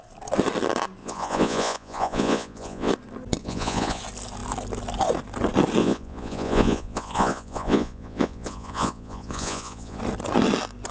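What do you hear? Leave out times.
Freezer frost ice crunching: a dense run of irregular, close crunches.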